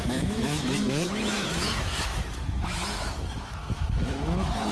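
Dirt bike engine revving, its pitch rising and falling several times as the rider works the throttle.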